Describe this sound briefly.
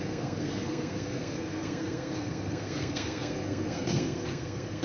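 Working sounds at a sangak bread oven: scattered sharp knocks and clacks from the bakers' long-handled peel, iron rod and dough handling, over a steady hum.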